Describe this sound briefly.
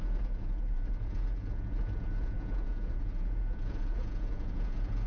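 Sany SY35U mini excavator running steadily while grading gravel.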